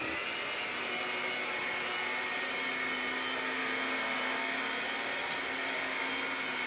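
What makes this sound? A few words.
vacuum cleaner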